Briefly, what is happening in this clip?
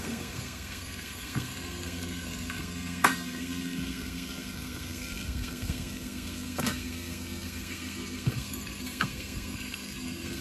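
Water running steadily into a koi fry tank, over a steady low hum, with several sharp clicks or knocks scattered through.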